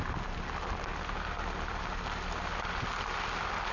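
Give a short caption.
Wind noise on the microphone, with scattered clicks and crackles.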